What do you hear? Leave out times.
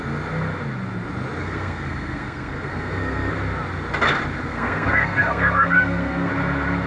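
Jet boat engine running hard under way, its pitch rising and falling with the throttle.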